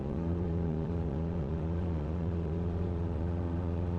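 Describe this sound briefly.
Cessna 172's piston engine and propeller running steadily in flight, a constant drone with no change in pitch.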